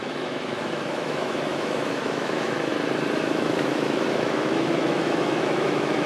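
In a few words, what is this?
engine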